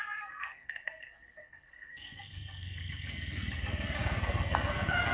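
A car passing close by, its engine and tyres swelling into a low rumble from about halfway through and peaking near the end. A rooster crows near the start.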